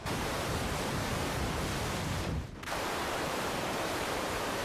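Loud, harsh static like white noise, filling every pitch evenly; it drops out briefly about two and a half seconds in, then comes back just as loud.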